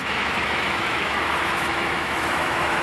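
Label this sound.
van door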